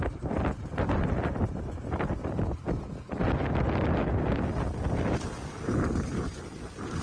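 Strong wind blowing across the microphone in uneven gusts. It is loud and starts abruptly just after the start.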